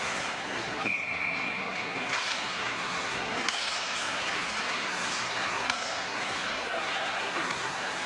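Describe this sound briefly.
Ice hockey game sound: a steady wash of noise from skates on the ice and spectators' voices.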